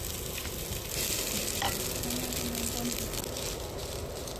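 Food sizzling on a grill: a steady hiss with fine crackle, swelling louder a little over a second in, and a single sharp tap about two seconds in.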